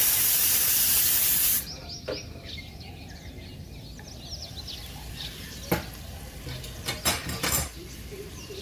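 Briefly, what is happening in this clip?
Metal spoon stirring and scraping chickpeas in an aluminium pressure cooker, with scattered clinks against the pot, some ringing briefly.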